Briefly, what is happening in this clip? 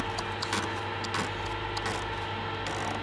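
Plastic oil filter housing cap being screwed down by hand onto its housing, giving a scatter of light clicks and scrapes, over a steady low hum.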